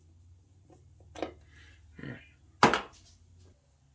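A few short knocks and handling sounds as a small 1-72 tap and its tap wrench are withdrawn from a turnout's frog tab and put down, over a low steady hum. The loudest sound, near the end, comes with a spoken word.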